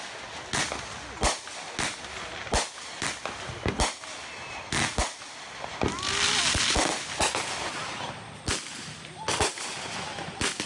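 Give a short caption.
Fireworks going off: a rapid, irregular series of sharp bangs.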